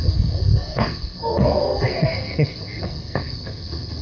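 Large inflatable beach ball landing and bouncing, a few hollow thuds in the first three seconds, the loudest about one and a half seconds in.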